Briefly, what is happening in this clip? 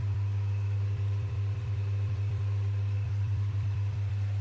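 Electric meat slicer running: a steady, deep motor hum with a faint high whine above it.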